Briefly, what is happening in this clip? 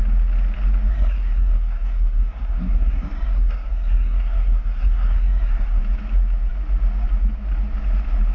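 Loud wind buffeting the microphone of a camera on a moving car, over the car's engine and road noise.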